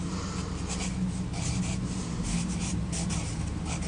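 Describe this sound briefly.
Graphite pencil scratching on notebook paper in quick, irregular strokes as someone writes by hand.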